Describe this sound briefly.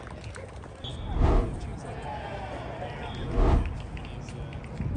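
A volleyball game on asphalt.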